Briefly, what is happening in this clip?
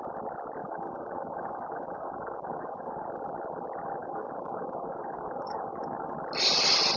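A steady low mechanical hum.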